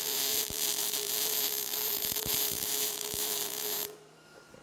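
Wire-feed (MIG) welder laying a bead to weld a steel grab hook onto square steel tube: a steady hiss with a few sharp pops, cutting off about four seconds in when the arc stops.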